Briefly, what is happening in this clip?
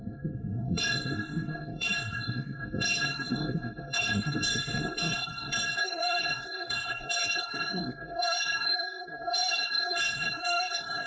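Small bronze church signature bell (sygnaturka) swinging and ringing.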